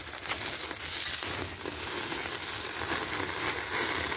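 Pork belly sizzling in a wire grill basket over an open wood fire, fat dripping into the flames and flaring up, with a steady hiss and scattered crackles and pops from the burning fat and wood.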